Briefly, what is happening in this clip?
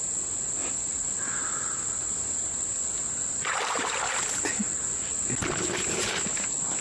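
Insect chorus, a steady high-pitched unbroken drone.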